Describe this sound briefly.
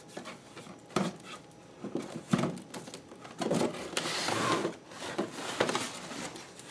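Cardboard toy box being opened and handled.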